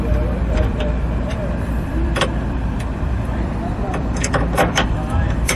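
Steel tow bar pin and its attached chain clinking as the pin is pushed through the tow bar and base plate. A few sharp metallic clicks come near the end, over a steady low rumble.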